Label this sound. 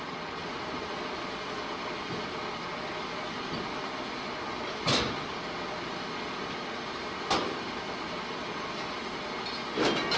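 industrial machinery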